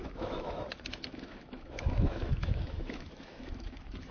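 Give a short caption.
Mountain bike rattling and knocking over a rocky dirt trail, with scattered sharp clicks and low thumps, and the rider breathing hard from the climb.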